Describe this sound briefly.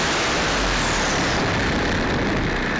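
55cc two-stroke gas engine of a large radio-control aerobatic plane running in flight, heard very loud and close through a wing-mounted camera, with rushing air.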